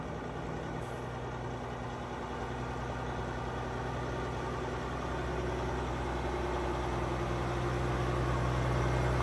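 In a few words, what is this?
truck engine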